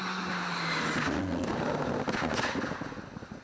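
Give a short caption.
Rally cars passing one after another, three passes in all. Their engines are revved hard, the pitch dipping and climbing again and again as the drivers lift, brake and change gear.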